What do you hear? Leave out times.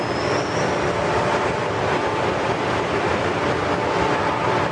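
Bombardier Acela Express trainset standing at the platform, its onboard electrical equipment giving a steady hum with a high electric whine of several held tones, over an even station din.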